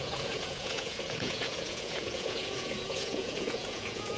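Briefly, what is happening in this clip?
Plastic toy dump truck loaded with gravel rolling over dirt: a steady rustle of its wheels on the ground, with scattered clicks of stones shifting in the bed.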